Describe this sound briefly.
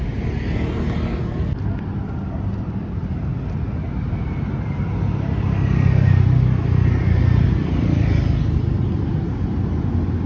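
Road traffic passing on a bridge: cars and motorcycles driving by over a steady background of traffic noise.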